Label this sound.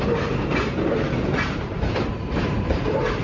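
subway train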